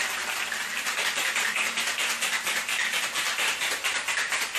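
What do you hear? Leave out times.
Ice cubes rattling hard and fast inside a cocktail shaker being shaken vigorously.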